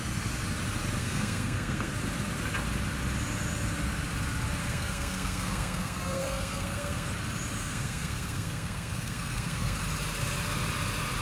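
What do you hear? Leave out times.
Diesel engines of a PC200 excavator and Mitsubishi Colt Diesel dump trucks running steadily.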